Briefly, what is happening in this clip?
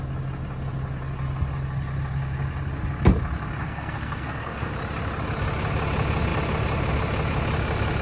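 Cummins 6.7-litre inline-six turbo-diesel of a Ram 3500 idling steadily.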